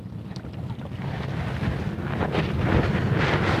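Wind buffeting the microphone: a rushing noise that grows steadily stronger.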